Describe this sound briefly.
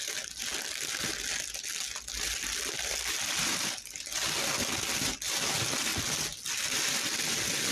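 Clear plastic bag crinkling and rustling as hands squeeze and handle it, in a near-continuous run broken by many brief pauses.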